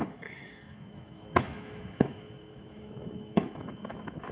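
Distant aerial fireworks shells bursting: about four sharp bangs, irregularly spaced over a few seconds.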